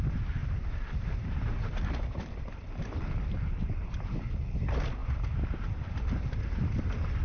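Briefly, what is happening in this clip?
Wind buffeting the microphone over the rumble of knobby mountain-bike tyres on a dirt downhill trail.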